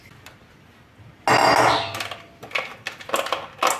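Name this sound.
knife chopping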